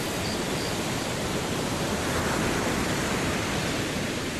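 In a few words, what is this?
ocean waves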